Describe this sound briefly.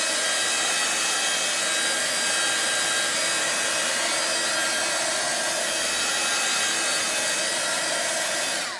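Small handheld heat gun switched on.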